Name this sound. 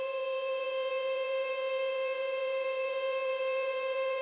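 warning siren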